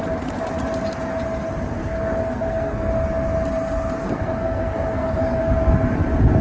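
Wind rumbling on the microphone, growing stronger near the end, under a steady faint high hum.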